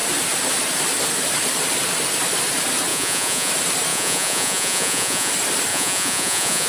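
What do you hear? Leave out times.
Steady rush of a shallow, rocky river flowing over stones, with a steady high hiss above it.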